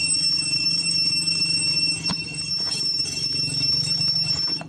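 Steady, high-pitched buzzing drone of cicadas with a low hum beneath, a few faint ticks through it; the drone cuts off abruptly about four and a half seconds in.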